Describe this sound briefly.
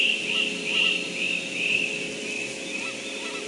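Wild birds singing in the background over a steady faint hum.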